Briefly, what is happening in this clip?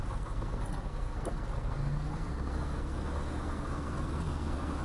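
Robin DR400 light aircraft's single piston engine and propeller running at low power while taxiing, heard inside the cabin as a steady low drone.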